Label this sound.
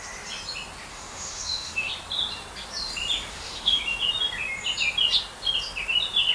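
songbird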